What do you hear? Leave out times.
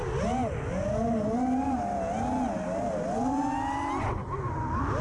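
FPV racing quadcopter's four brushless motors (TBS Mr. Steele Silk) spinning 5-inch props.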